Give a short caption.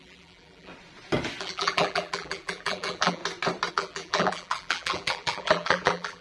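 Eggs being beaten with a fork in a bowl.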